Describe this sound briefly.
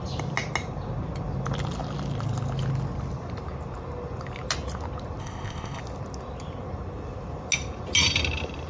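Metal ladle skimming foam off a pot of boiling water.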